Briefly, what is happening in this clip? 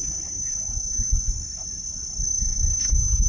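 Steady, high-pitched insect chorus.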